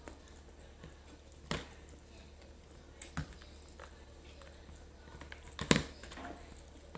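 Fingers picking at and tearing grilled chicken and rice in a plastic takeaway tray, with a few sharp knocks against the tray, the loudest about six seconds in, over a low steady hum.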